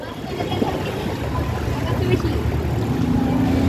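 Bicycle riding through shallow floodwater: the wheels churn and splash the water in a steady wash that grows gradually louder.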